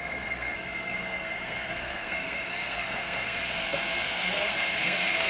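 Model freight train rolling past close by: a steady rolling hiss and whine from the hopper cars' wheels on the track, growing louder toward the end as the locomotive draws near.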